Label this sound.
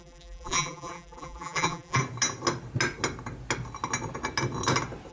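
rocker arm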